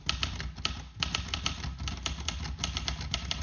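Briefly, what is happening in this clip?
A 1972 Olivetti Lettera 31 manual portable typewriter being typed on fast: a rapid, steady run of key strikes, the typebars snapping against the paper on the platen.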